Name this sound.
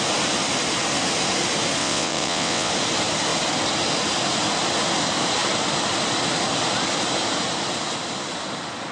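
waterfall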